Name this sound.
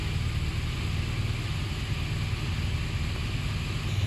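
motorcycle engine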